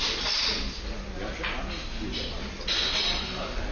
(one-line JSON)
{"title": "vienna, josefstätterstrasse, coffee house - wien, josefstätterstrasse, cafe haus", "date": "2008-05-20 23:49:00", "description": "cityscapes, recorded summer 2007, nearfield stereo recordings", "latitude": "48.21", "longitude": "16.35", "altitude": "198", "timezone": "Europe/Berlin"}